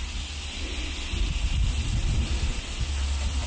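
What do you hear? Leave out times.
Compressed air hissing steadily out of the VB-SemiAir auxiliary air springs on the rear axle as they are let down fully from about 7 bar.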